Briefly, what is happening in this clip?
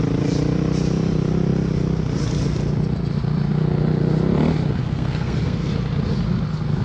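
Motocross bike engine heard from on board the bike.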